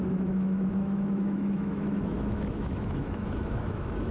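Snowmobile engine running at speed, loud and steady; a strong low engine tone is prominent for the first two seconds or so, then drops away under a steady rumble.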